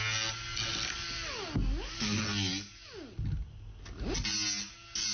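Power sander working a plywood panel: a steady motor whine that twice sags in speed and spins back up, with short bursts of scratchy hiss as the pad bites into the wood.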